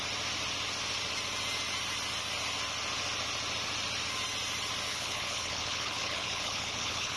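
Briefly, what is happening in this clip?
Table-type band sawmill running steadily as it saws boards of wadang wood: an even motor hum with a hiss over it and no break or change.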